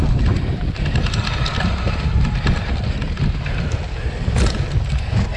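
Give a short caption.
Wind buffeting the microphone of a camera riding on a cyclocross bike as it goes over a bumpy dirt course. The bike and tyres rattle and click.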